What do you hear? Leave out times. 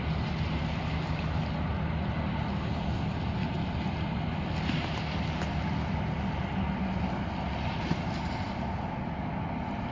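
FDNY fireboat cruising past at speed, its diesel engines giving a steady low drone, mixed with the wash of its wake. Brief gusts of wind hit the microphone now and then.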